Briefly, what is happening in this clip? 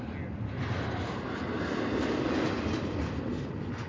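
CSX double-stack container train rolling past at speed.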